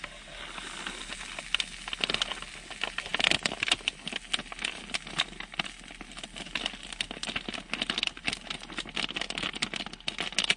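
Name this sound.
gas stove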